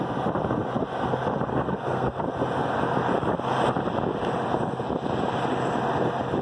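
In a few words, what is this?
tractor engine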